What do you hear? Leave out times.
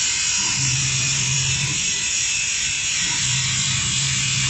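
Mini enclosed fiber laser marking machine running with a steady high hiss.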